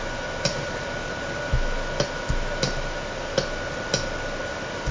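Computer mouse button clicking faintly, about eight irregular clicks while mesh points are selected and dragged, over a faint steady high tone.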